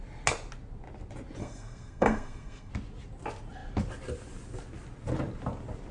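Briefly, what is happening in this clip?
Handling noise as trading cards and card holders are moved about on a table: a few scattered light clicks and knocks.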